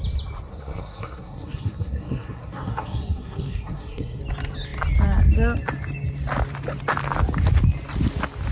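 Footsteps on grass with a low wind rumble and bumps on the microphone, two heavier bumps in the second half. A songbird gives quick falling chirps near the start and again near the end.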